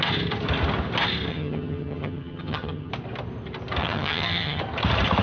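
Honda Karisma (Supra X125) single-cylinder four-stroke engine running roughly at a low idle, growing weaker with scattered ticks about halfway through, then picking up strongly again near the end. Its worn-out carburettor will only keep it running on choke and makes it bog with a 'ngok' when throttled.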